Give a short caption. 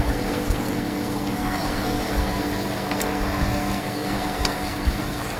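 Electric outboard motor, a converted Crescent 5 hp with a submerged FreeRCHobby MP12090 brushless motor driving the propeller directly, running at about 4.5 kW and heard across the water as a faint steady hum of several tones that fades a little as the boat pulls away.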